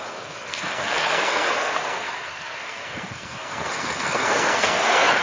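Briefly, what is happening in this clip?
Ocean surf.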